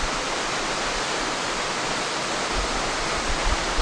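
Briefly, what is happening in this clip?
Waterfall cascading down a rock face into a pool: a steady, even rush of falling water, with a few brief low rumbles underneath.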